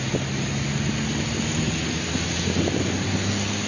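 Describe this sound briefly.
A steady low engine hum over a noisy outdoor background.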